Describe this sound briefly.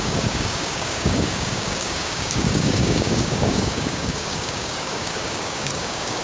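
Heavy downpour of monsoon rain hissing steadily and splashing on leaves and wet pavement.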